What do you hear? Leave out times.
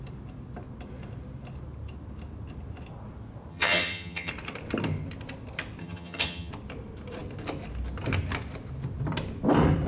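Hand tools and metal engine parts clicking and clanking as parts are fitted in a car's engine bay, with several sharper knocks.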